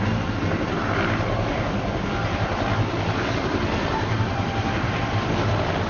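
Several military helicopters, UH-1J utility helicopters among them, flying low with steady rotor and turbine noise, with wind buffeting the microphone.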